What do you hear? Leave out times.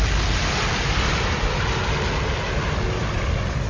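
Airplane engines running with a steady deep rumble.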